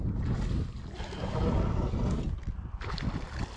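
Wind buffeting the microphone: a heavy, uneven low rumble that rises and falls in gusts.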